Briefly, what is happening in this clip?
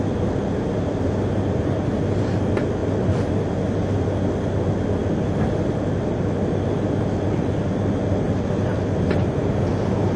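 Steady running noise inside a carriage of an E3-series Akita Shinkansen "Komachi" train travelling at speed: an even low rumble with a steady hum and a few faint clicks.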